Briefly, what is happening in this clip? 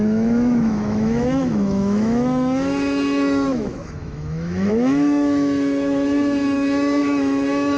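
Polaris snowmobile engine revving up and down as the throttle is worked.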